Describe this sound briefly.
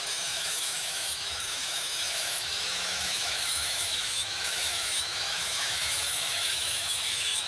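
Handheld electric angle grinder running continuously as its disc grinds the edge of a steel cleaver blade to sharpen it, with the motor's pitch shifting now and then as the blade is pressed on.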